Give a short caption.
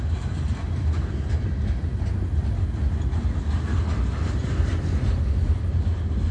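Freight train flatcars loaded with large steel pipes rolling past, their steel wheels on the rails making a loud, steady low rumble with occasional faint clicks.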